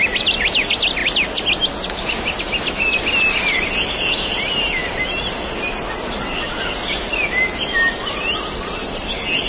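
Wild birds chirping, with a quick run of rising and falling calls in the first two seconds, then sparser calls over a soft, even background hiss.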